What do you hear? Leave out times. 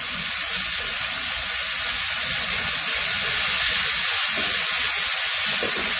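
Sliced ham with onion, garlic and tomato sizzling steadily in an oiled frying pan as it is stirred with a spatula.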